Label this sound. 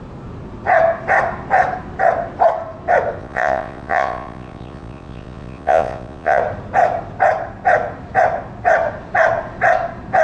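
dog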